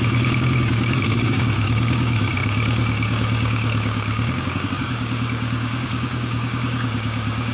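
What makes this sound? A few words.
motorcycle engine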